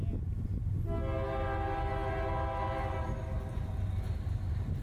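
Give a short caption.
Locomotive air horn on an approaching train.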